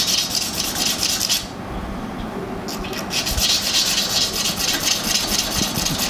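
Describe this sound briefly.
The small metal contact point of an electric horn rubbed quickly back and forth on abrasive polish paper, a fast even scraping that scours off the carbon fouling that stopped the horn working.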